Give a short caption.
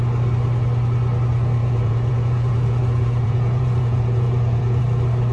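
Steady low hum, unchanging, with faint higher tones above it.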